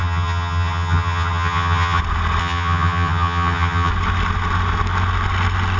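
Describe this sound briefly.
Racing kart engine running hard as the kart laps the track, heard through a camera mounted on the kart, its note rising and falling slightly through the corners.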